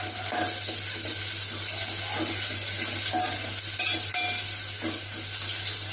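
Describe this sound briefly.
Sliced onions frying in hot oil in an aluminium pot, a steady sizzle, being browned toward golden.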